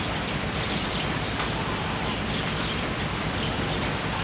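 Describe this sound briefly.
Steady rain falling on a wet road and foliage, with scattered light ticks.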